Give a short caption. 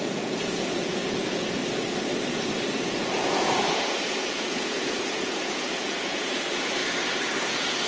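Steady hiss of rain on wet ground.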